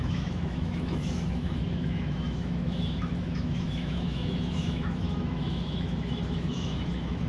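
Steady low machine hum with a faint high whine above it and a few light ticks.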